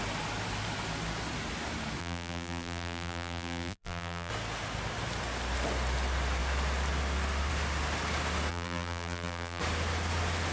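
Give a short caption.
Heavy rain pouring onto a wet road, a dense steady hiss, while diesel trucks drive past.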